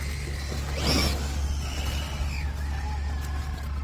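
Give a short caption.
Electric motor of an RC scale crawler whining, its pitch rising and falling as the truck speeds up and slows down.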